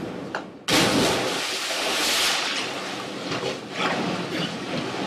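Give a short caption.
A person jumping into a swimming pool.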